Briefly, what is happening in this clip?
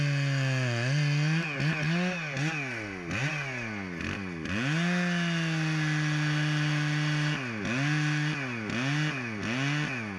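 Stihl 650 Magnum two-stroke chainsaw cutting through a large oak log at high revs, its engine pitch dipping and recovering as the chain loads up in the wood.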